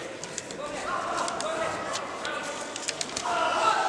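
Indistinct voices calling and shouting in a sports hall, with scattered short sharp clicks; the voices get louder near the end.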